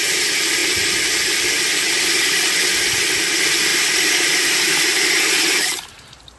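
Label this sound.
running water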